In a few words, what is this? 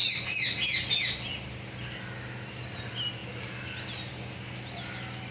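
parakeet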